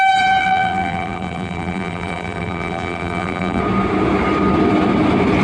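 Indian Railways WAP-4 electric locomotive sounding its horn in one short, loud blast of about a second. The rumble of the approaching passenger train follows and grows steadily louder toward the end.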